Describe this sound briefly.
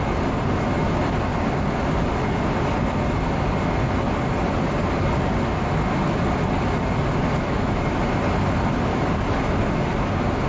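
Steady cabin noise inside a Boeing 777-300ER: an even rush of air and engine sound, heaviest in the low end, with a faint steady high whine.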